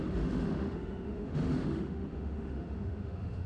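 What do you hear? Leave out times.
TTC Line 1 subway train (a Toronto Rocket) running between stations, heard from inside the car: a steady low rumble of wheels on rail.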